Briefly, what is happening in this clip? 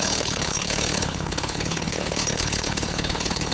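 Pionjar 120 gas-powered two-stroke breaker running and hammering continuously into a concrete slab: the engine and the rapid pounding of the bit blend into one steady racket, which changes briefly a few times.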